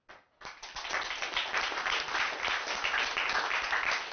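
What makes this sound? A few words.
applause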